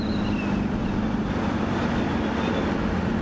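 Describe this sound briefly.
Sport motorcycle engine running steadily at highway cruising speed, mixed with heavy wind rush on the onboard microphone.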